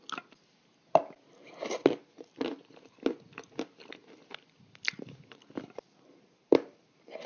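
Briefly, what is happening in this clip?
Close-miked crunching and chewing of dry clay: sharp, irregular crunches as pieces are bitten off and ground between the teeth, with softer chewing between them.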